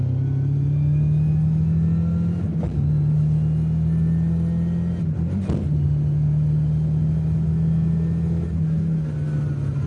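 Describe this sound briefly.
Lada 2107 with a 2.0-litre Fiat engine heard from inside the cabin while lapping a circuit.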